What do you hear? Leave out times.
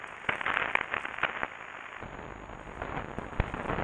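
Lightning static on an AM radio receiver.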